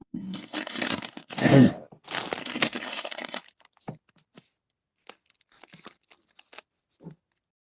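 Clear plastic bag crinkling and rustling close to the phone's microphone, loudest in the first three and a half seconds with a heavy bump about two seconds in, then a scatter of light crackles and clicks.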